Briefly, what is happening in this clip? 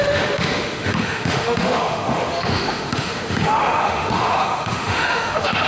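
A basketball bouncing and being dribbled on a hard court, short thuds scattered throughout, with players' voices calling and talking over it.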